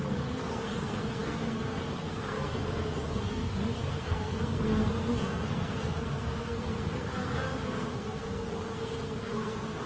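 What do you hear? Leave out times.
Honeybees buzzing in flight around a hive entrance: a steady hum with wavering higher tones.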